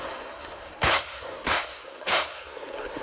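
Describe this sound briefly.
Shotgun fired at steel targets in strings of shots.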